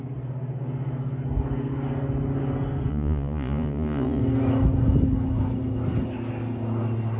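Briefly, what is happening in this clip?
Twin-engine propeller airplane flying overhead.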